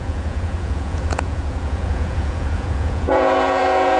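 Freight locomotive air horn, a GE ET44AC leading a Norfolk Southern intermodal train, starting a steady blast of several tones together about three seconds in, over a low rumble.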